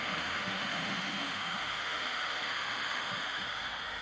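Miniature GWR 1400-class live steam locomotive running on the track, giving off a steady hiss of escaping steam.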